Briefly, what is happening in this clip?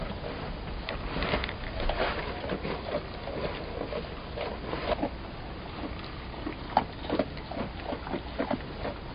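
Pygmy goat kids' small hooves pattering and shuffling on straw bedding: faint, irregular rustles and light clicks, with no bleating.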